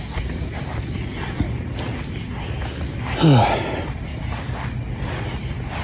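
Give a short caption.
Steady high-pitched trill of crickets.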